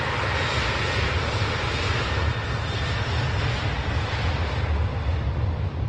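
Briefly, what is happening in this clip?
Boeing 737-800's twin CFM56 turbofan jet engines running at high power on the runway.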